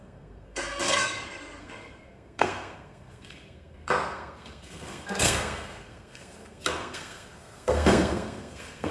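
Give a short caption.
Metal tube parts of a clothes stand being knocked and fitted together: about a dozen separate clanks, each with a short metallic ring.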